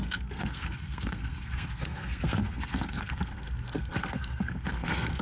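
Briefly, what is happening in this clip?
Scattered clicks and knocks of a fuel hose and its plastic connector being worked into place on a diesel fuel filter, over a steady low rumble.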